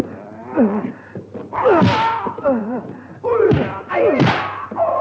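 Fight sounds from a martial-arts film: shrill, pitch-bending battle cries and yelps come several times, each with a punchy dubbed impact thud or smack from the blows. There are about five in all, at roughly one-second intervals.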